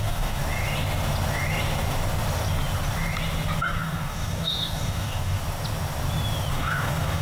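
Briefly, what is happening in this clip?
Turkey calling.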